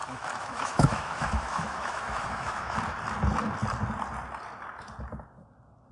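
Audience applauding, with a few low thumps among the clapping. The applause dies away about four and a half seconds in.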